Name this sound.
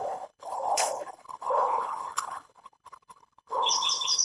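bird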